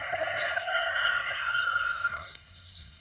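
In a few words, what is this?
rooster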